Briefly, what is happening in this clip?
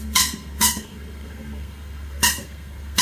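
A squeaky dog toy squeezed repeatedly in a small dog's mouth.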